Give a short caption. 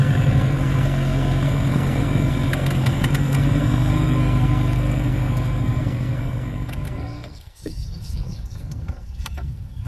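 Small Mercury tiller outboard motor running steadily, pushing an aluminium boat, with a few light clicks over it.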